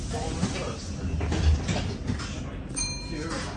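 Inside a Tyne and Wear Metrocar: the car's steady low rumble, a heavy thump about one and a half seconds in, and a brief high-pitched beep near the end.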